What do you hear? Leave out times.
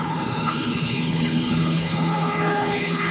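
Electric motor and propeller of a small radio-controlled flying wing whining in flight, its pitch drifting slowly up and down as the plane manoeuvres and the throttle changes.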